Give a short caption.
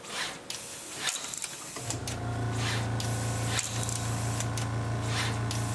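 Pick-and-place machine at work, its placement head moving and clicking irregularly as it places parts on a circuit board panel.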